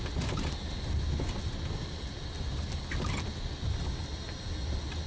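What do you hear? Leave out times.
Inside a double-decker express bus.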